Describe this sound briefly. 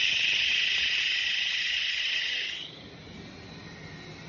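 SHR-50L high-speed mixer running, its impeller spinning in the 50-litre bowl with a loud high hiss over a low rumble.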